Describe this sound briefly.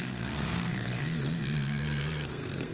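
Racing quad (ATV) engines revving up and down as the quads ride round a dirt track, the engine pitch rising and falling.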